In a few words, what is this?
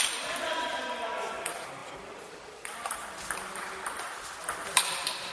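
table tennis ball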